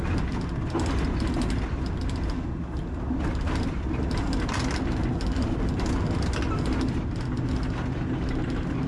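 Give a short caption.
Two-axle museum tram running along the track, heard from the driver's cab: a steady low rumble from the wheels and motors, with a few short clicks and knocks.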